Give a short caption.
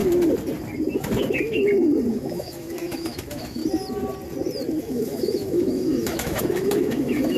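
A flock of fancy pigeons cooing continuously, many low coos overlapping one another, with a few brief sharp noises among them.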